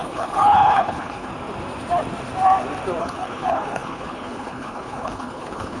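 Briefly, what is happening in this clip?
Football players' short shouts and calls carrying across the pitch in three bursts, over a steady background hiss.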